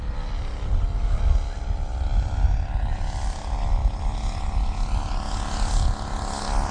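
Engine and propeller of a radio-controlled scale model of a Van's RV-4 aircraft droning steadily on a landing approach, growing louder as it nears. A low rumble, likely wind on the microphone, runs underneath.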